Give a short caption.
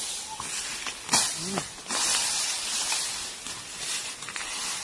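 Bolo slashing through tall, dry talahib grass.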